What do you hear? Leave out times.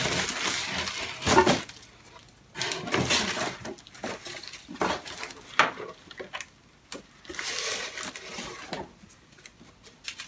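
Paper and packaging rustling and crinkling in several bursts as hands dig through a cardboard subscription box, with a few small knocks.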